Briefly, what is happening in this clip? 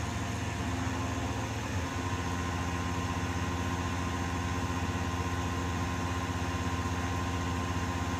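CNC milling machine spindle running.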